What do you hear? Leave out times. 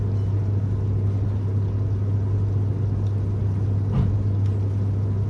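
Steady low kitchen hum with an even hiss over a lit gas hob, as cream sauce trickles through a small strainer into the pot.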